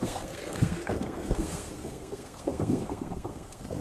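Wind buffeting the microphone and water slapping against the hull of a small wooden boat on a choppy sea, with scattered light knocks.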